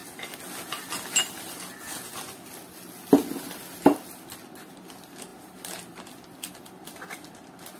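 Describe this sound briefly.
Cookware being unpacked by hand: plastic wrapping and a foam sheet rustling.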